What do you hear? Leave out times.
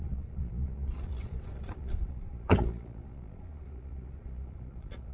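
Rustling and handling noises as old upholstery padding and fabric are pulled from a sofa frame.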